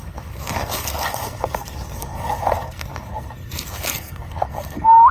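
Dry leaf litter crackling and rustling as a hand and knife cut a morel mushroom at its stem. Near the end comes a loud, clear whistle that slides up and down in pitch several times.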